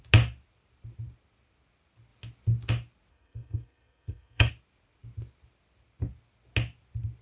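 Square diamond-painting drills clicking into place one after another as a drill pen presses them onto the canvas: a series of sharp, irregular clicks, about two a second.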